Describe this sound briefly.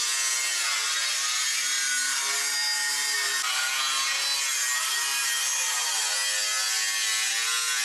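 Angle grinder with a thin cutting disc slicing through a thin sheet-metal basin: a loud, continuous grinding whine whose pitch wavers as the disc bites into the metal.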